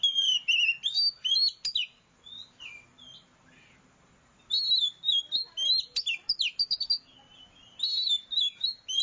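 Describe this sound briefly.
Oriental magpie-robin singing in loud phrases of quick, varied whistles and chirps.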